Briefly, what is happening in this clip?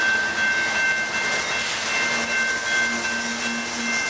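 A railroad grade-crossing bell rings in regular, evenly spaced strikes while a long Canadian Pacific intermodal train with GE diesel locomotives rolls past.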